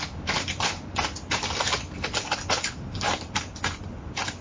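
A spatula pressing sticky granola mixture into a baking pan: an irregular run of faint light clicks and scrapes.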